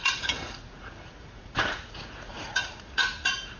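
Light metallic clinks and clatters of bolts and the sheet-metal windage tray being handled and worked loose from the bottom of an engine block: a cluster of sharp clinks at the start, then single clinks about one and a half seconds in and several more in the last second and a half.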